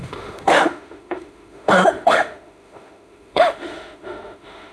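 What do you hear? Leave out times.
A person coughing in a fit.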